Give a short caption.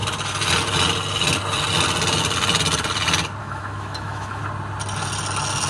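Flat steel scraper cutting palm wood spinning on a lathe: a steady rasping scrape over the constant hum of the lathe's motor. The scraping breaks off briefly several times.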